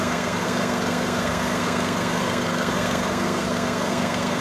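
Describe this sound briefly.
Cine film projector running: a steady mechanical hum that does not change.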